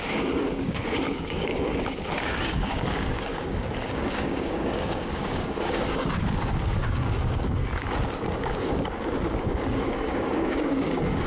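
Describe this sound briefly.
Mountain bike riding a dirt downhill trail: wind buffeting the microphone over a steady rumble of tyres and frame, with scattered knocks from bumps.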